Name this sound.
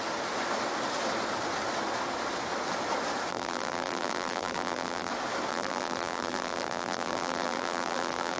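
rain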